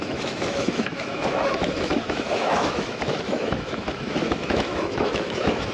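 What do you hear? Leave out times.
Mountain bike descending a rough dirt trail: continuous rattling and clattering of tyres, frame and chain over rocks and roots, full of irregular sharp knocks.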